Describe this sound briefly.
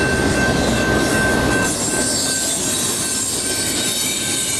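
Double-stack intermodal freight cars rolling past at close range.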